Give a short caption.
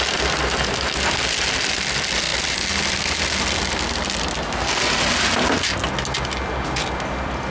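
Akadama, a granular clay bonsai substrate, poured from a plastic bag into a plastic pot.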